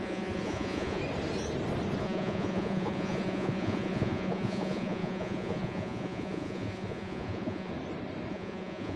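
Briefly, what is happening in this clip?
A heavy freight train of covered sliding-wall wagons rolls past, its wheels clattering over the rail joints with scattered high wheel squeaks on the curve.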